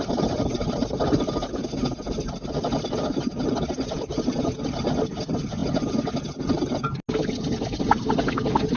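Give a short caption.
Wooden spoon stirring chilli flakes around an aluminium pot.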